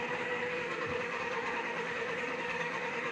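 Small electric motor of a battery-powered toy pottery wheel, running on two D batteries, spinning steadily at its lower speed setting (speed 1). It gives an even, steady whine.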